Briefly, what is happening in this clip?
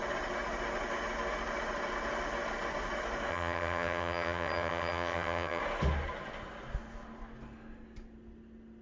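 FP1-type milling machine spindle running steadily with an edge finder in it.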